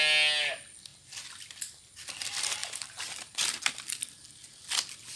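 Mud and shallow muddy water scooped and sloshed with a plastic crate in a drained pond bed, with scattered squelches, splashes and crackling leaf litter. It opens with the end of a loud, steady, high-pitched call that stops under a second in.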